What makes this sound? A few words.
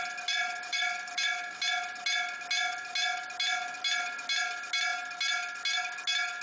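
crossing bell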